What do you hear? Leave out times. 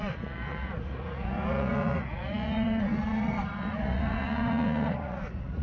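Herd of beef cows and calves mooing, many calls overlapping. A few calls early on.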